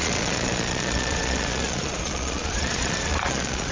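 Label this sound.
plastic toys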